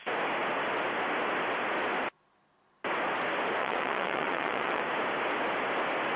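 Loud, even hiss of an Icom IC-746PRO amateur radio's FM receiver with no signal coming in, cut short by under a second of near silence about two seconds in.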